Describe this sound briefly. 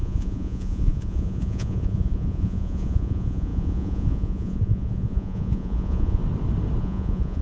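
A car driving on an open road, heard from inside the cabin: a steady low engine and road rumble.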